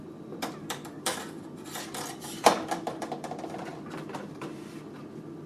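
A run of irregular small clicks, taps and rattles from hands handling a SATA data cable and a flashlight inside an open PC tower case. The loudest knock comes a little before three seconds in.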